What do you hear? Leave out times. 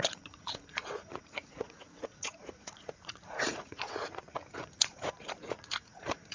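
Close-miked eating of curry and rice by hand: steady chewing and biting with many sharp wet mouth clicks and crunches, and louder crunches now and then.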